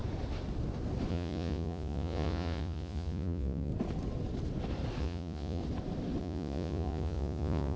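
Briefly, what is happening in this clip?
Wind buffeting the microphone during a fast ride down a groomed snowy slope, a steady low rumble, with swells of hiss as the runner scrapes across packed snow.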